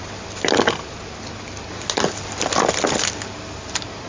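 Small items being put back into a handbag: a few short knocks and rustles as things land in the bag, about a second in and again between two and three seconds.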